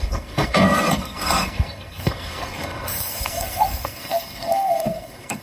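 A metal spoon knocks and scrapes in a small enamel cup while a pinole drink is stirred; the loudest strike, under a second in, rings briefly. A faint wavering animal call is heard from about three and a half seconds in.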